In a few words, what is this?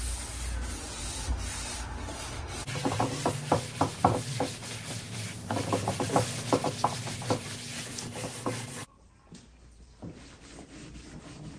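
sanding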